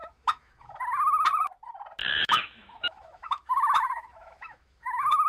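An animal calling four times, each call a short rattling trill about half a second long, with sharp clicks between the calls.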